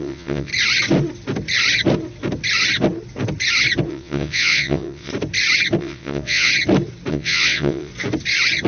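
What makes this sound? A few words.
windshield wiper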